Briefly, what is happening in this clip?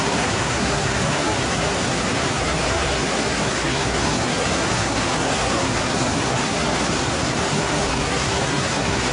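Waterfall crashing onto rocks: a steady, unbroken rush of falling water.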